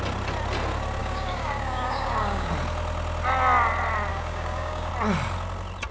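Low, steady tractor-engine idling hum, cutting off near the end. A few high, gliding voice-like calls sound over it, the loudest about three and a half seconds in.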